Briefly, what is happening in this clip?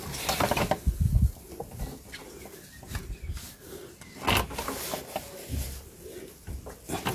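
Plastic quick-connect coupling of a radiator coolant hose being pushed by hand onto the radiator outlet.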